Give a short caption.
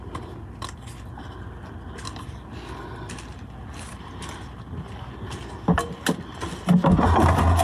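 Cardboard shoe box being handled and opened.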